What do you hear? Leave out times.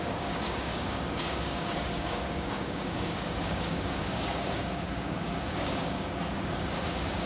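Hammel NZS 700 D waste shredder running steadily, with a thin steady whine over a dense machine noise, while it discharges fine shredded waste into a truck bed.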